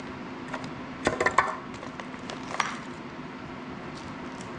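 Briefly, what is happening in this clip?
Hands rummaging through small drone hardware in plastic bags and a plastic parts box.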